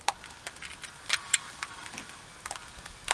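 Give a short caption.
Thick pressure-washer snow foam crackling as it dwells and slides down a painted surface, its bubbles popping in an irregular patter of small clicks, with occasional drips.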